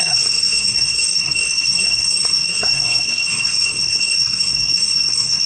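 Steady, shrill high-pitched buzzing drone of insects in the surrounding vegetation, with a few faint taps of a metal tin can being handled and a couple of short chirps.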